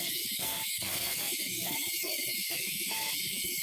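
Steady hiss with faint, indistinct room noise beneath it.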